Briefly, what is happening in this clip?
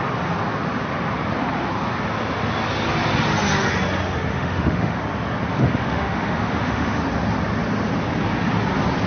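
Busy city road traffic: a steady hum of engines and tyres, with several vehicles passing close by one after another.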